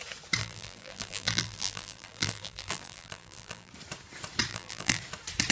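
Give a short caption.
Airsoft gunfire: an irregular string of sharp snaps and clacks from shots and BBs striking.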